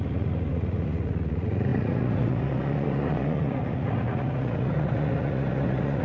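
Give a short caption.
Snowmobile engine running, its pitch rising and falling repeatedly with the throttle.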